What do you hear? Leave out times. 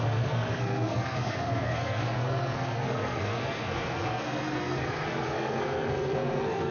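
A field of dirt-track race cars running laps together, several engines heard at once with their pitch rising and falling as the cars circle the oval.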